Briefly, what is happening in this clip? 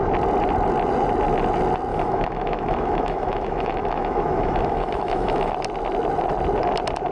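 Riding noise from road bicycles picked up by a bike-mounted camera: a steady rush of wind on the microphone and tyres on tarmac, with scattered sharp clicks and knocks from bumps in the road.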